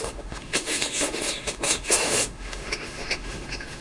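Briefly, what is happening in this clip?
Eating spoonfuls of rice soup: several short slurps with chewing in between.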